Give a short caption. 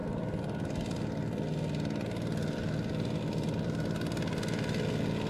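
Single-cylinder diesel engine of a two-wheel walking tractor running steadily under load as it hauls a loaded trailer through mud, growing louder as it approaches.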